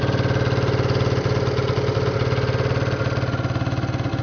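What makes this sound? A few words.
scooter engine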